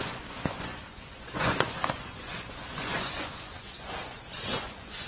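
Dry straw rustling as it is stuffed by hand into a woven plastic sack, then the full sack crinkling as it is lifted and carried, with footsteps shuffling through loose straw. The rustles come in irregular bursts with a few sharp clicks.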